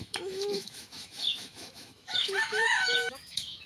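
A rooster crowing and chickens clucking, in short pitched calls about half a second in and again for about a second past the middle, with a couple of sharp knocks.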